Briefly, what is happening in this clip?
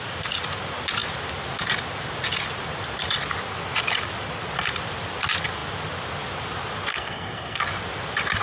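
Irregular sharp clicks and snaps over a steady faint hiss.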